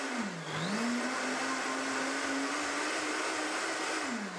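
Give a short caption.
Harrexco high-speed blender running on its timer, blending banana, apple, carrot and water into a smoothie.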